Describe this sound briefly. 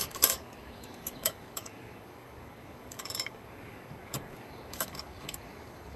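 Light metallic clicks and clinks as bolts are threaded by hand into the hub of a chrome chain steering wheel, its steel parts knocking together.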